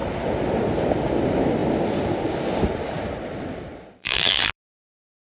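Ocean surf washing onto a sandy beach, a steady rushing noise that fades out about three and a half seconds in. Just after it comes a short, loud burst of hissy noise, about half a second long.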